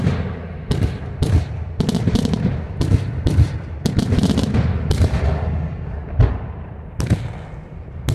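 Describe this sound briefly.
Daytime fireworks display.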